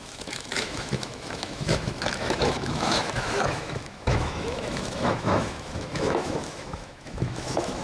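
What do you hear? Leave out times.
Unpacking handling noise: foam packing and cardboard rustling and scraping, with scattered knocks as a 3D printer's base unit is lifted out of its box.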